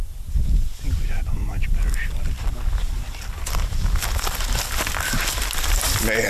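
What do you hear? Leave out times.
Wind buffeting the microphone, a loud, uneven low rumble.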